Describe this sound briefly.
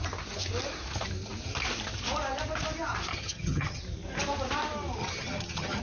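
Indistinct chatter of people talking nearby, with scattered knocks and scuffs of footsteps on a rocky path. A steady low rumble runs underneath.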